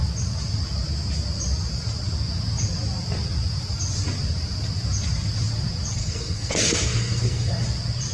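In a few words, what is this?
insects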